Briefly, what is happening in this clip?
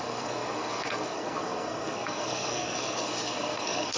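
Scattered sharp clicks and taps.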